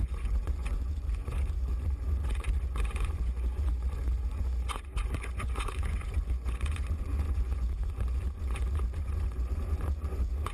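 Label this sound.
wind noise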